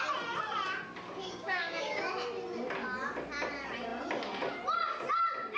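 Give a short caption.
Many young children chattering and calling out at once, their high voices overlapping into a continuous babble with no single clear speaker.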